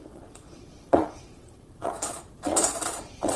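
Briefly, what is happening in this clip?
Metal spoon stirring a thick, stiff peanut-butter-powder dough in a stainless steel bowl.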